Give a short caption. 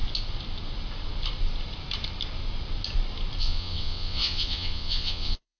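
Typing on a computer keyboard: scattered, faint keystroke clicks over a low steady background hum.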